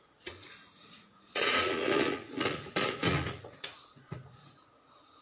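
Aluminium lid being handled and set onto a large aluminium pot: metal scraping and clanking for a couple of seconds, then a couple of sharp knocks as it seats.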